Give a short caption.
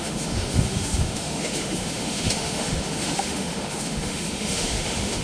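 Steady outdoor rushing noise of flowing river water and wind rumbling on the microphone, with faint rustles from a cast net being handled.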